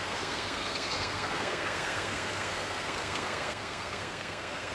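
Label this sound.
ambient noise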